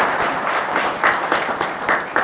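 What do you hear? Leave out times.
Small audience applauding.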